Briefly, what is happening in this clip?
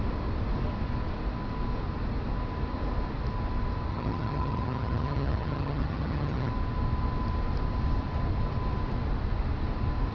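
Electric train running at speed, heard from inside the carriage: a steady rumble of wheels on track with a thin high whine over it.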